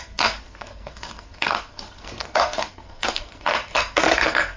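Small cardboard biscuit box torn open by hand: a run of short crackling tears and crinkles, the loudest cluster near the end.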